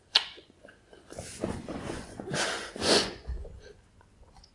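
A man breathing hard and snorting through his nose while chewing a super-hot chili pepper, with a sharp click about a third of a second in. There are several noisy breaths, the strongest near three seconds in.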